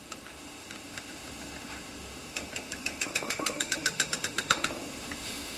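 A rapid run of crackling clicks, about nine or ten a second, lasting a couple of seconds from about two and a half seconds in, as a foil pouch of wet cat food is squeezed and scraped out over a bowl. A few fainter clicks come before it.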